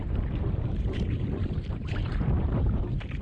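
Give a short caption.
Wind buffeting the microphone on a kayak, a loud steady rumble, over many irregular small splashes of water.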